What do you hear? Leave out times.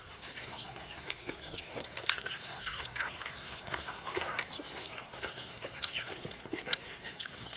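Chickens clucking now and then.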